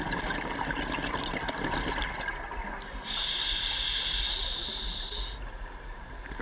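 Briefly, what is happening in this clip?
A diver breathing through a scuba regulator underwater.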